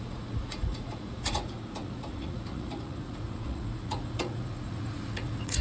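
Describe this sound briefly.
Scattered metallic clicks and clinks of hand tools working on a truck's brake line over a steady low hum.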